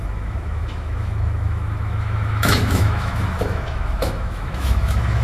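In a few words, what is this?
utensil clinks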